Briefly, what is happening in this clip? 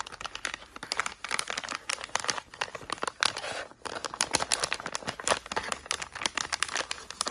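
Crinkly wrapper of a toy surprise package being torn open and handled. Dense crackling rustle for a little over half the time, a brief pause.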